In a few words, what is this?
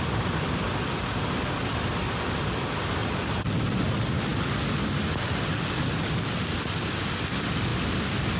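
rain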